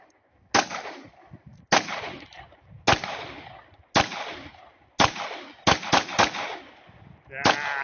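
Glock 19 Gen 5 9mm pistol firing about ten shots, each trailing off in an echo. The shots come roughly one a second, then three in quick succession, then a last one near the end.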